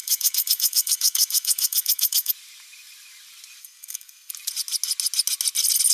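Hand file rasping on the aluminium backstrap of a Beretta 92FS frame, in quick short strokes, about eight a second, rounding off the edges. The strokes stop for about a second and a half, then start again and grow denser and louder near the end.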